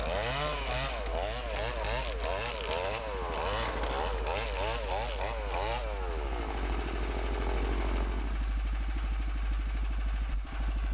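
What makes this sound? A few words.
chainsaw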